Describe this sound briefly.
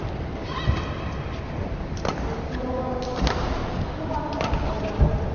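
Badminton rally.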